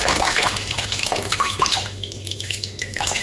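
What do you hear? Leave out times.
Hands swishing and squeezing pieces of goat meat in a plastic basin of water, with splashing and sloshing.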